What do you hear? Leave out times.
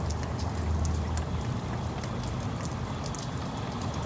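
A rain shower falling steadily.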